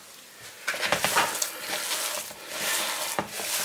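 Hands kneading a sticky minced-meat paste with starch in a bowl: an irregular run of soft squishing and rubbing noises, starting about a second in.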